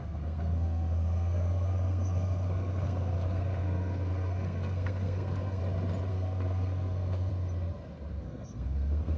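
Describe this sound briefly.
Heavy diesel engine of a crawler bulldozer running steadily under load.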